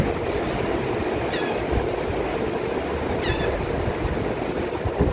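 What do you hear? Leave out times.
Gulf surf rushing steadily.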